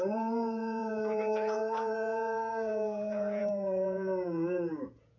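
Alaskan Malamute howling: one long, steady howl that dips briefly near the start, then falls in pitch and stops about four and a half seconds in.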